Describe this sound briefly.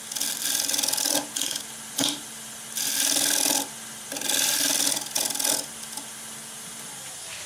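A scraper shear-scraping the outside of a spinning madrone-and-walnut bowl on a wood lathe.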